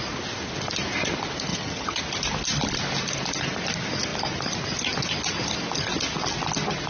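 A cat eating wet food from a plate: quick wet smacking and clicking of chewing and licking, with a few faint murmuring sounds between mouthfuls.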